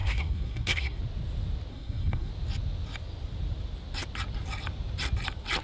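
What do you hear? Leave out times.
Short rasping scrapes of a fire-steel striker, striking sparks onto char cloth to catch an ember. A few spaced strokes come first.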